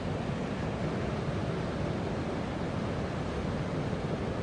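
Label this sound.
river rapids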